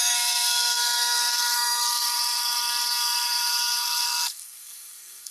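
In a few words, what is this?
espresso machine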